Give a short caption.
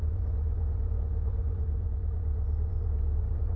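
Narrowboat's diesel engine running at cruising speed, a steady low throb heard from aboard the boat.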